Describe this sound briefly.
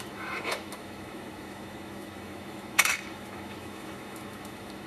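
Gas stove burner under a frying pan being turned back on and relit: a handful of sharp clicks and light clatters.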